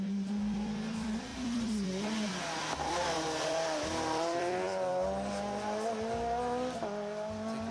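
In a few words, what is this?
car engine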